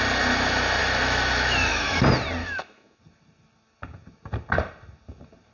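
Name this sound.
power tool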